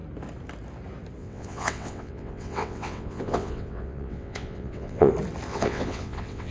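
Photo albums and picture frames being handled: a handful of short rustles and light knocks, the loudest a little past halfway.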